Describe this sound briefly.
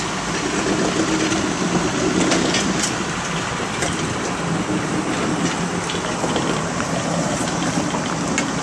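Coaches of a Class 306 electric multiple unit rolling slowly past while being shunted, with a steady low rumble and occasional sharp clicks from the wheels over the track.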